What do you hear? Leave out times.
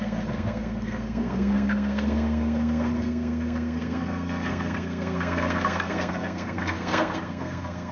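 Tractor engine running steadily under load as it pulls a tine aerator through dry stubble, its pitch stepping up a few times.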